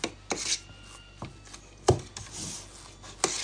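Bottom of a glass tamping crushed biscuit crumbs into a cake tin. Irregular sharp taps with gritty scraping between them, the loudest taps at the start and a little past one and a half seconds in.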